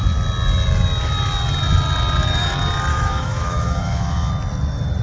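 Electric RC Hawker Hurricane's brushless outrunner motor and propeller whining on a low, close pass, the pitch lines sweeping as the plane goes by, over a low rumble. The motor is at about half throttle and noticeably down on power on a weaker 2-cell battery.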